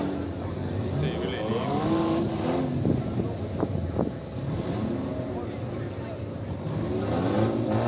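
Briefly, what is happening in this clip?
Several demolition-derby cars' engines revving and running together across the arena, their pitch rising and falling again and again, with scattered sharp bangs of cars hitting each other.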